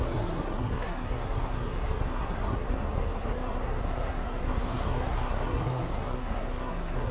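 Semi-truck diesel engine idling, a steady low rumble, heard from beside the open cab door.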